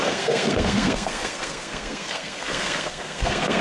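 Leaves and stems of dense thimbleberry undergrowth rustling and swishing against the hiker and the camera as he pushes through the brush, with a few light knocks from stepping and branches.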